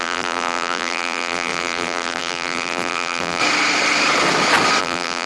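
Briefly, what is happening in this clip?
Motorcycle engine running while the bike is ridden. Its pitch climbs as it accelerates and drops sharply at each gear change, several times, over a steady rush of wind noise.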